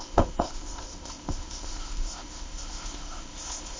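Whiteboard marker writing on a whiteboard: faint, scratchy strokes as letters are written out.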